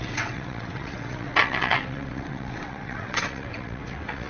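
Steady low rumble of street traffic and surrounding bustle, with a few sharp clinks of crockery, spoons and steel saucers being handled: a quick cluster of clinks about one and a half seconds in is the loudest, with single ones before and after.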